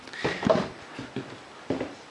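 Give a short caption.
Handling noise as a DeWalt drill battery pack is taken off its charger and carried: a handful of irregular plastic knocks and rustles, about five in all.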